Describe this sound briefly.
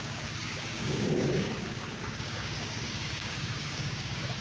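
A dense mass of small fish wriggling and splashing in very shallow water, a steady pattering hiss like light rain.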